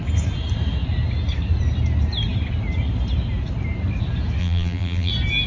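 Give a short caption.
Small birds chirping and calling, many short high chirps and quick sweeping notes, over a steady low rumble.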